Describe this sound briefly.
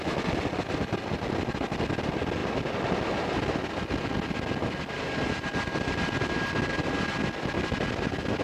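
Wind rushing over the microphone of a car pacing Santa Fe diesel locomotives as they run downhill in dynamic braking, with the locomotives' engine noise under the wind.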